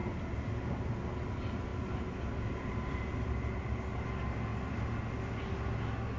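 Steady rumble of a moving electric commuter train, heard from inside the carriage, with a faint steady whine above it.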